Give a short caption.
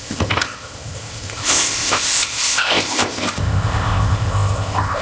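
A metal ladle knocking and scraping against a steel wok.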